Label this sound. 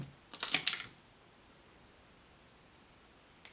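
mixing bowl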